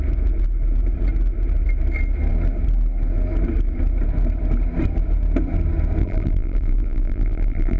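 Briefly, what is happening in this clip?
Polaris RZR side-by-side's engine, heard from on board while it drives, running steadily with its pitch rising and falling with the throttle.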